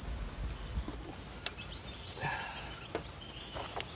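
A steady, high-pitched chorus of insects droning without a break, with a few light clicks and taps over it.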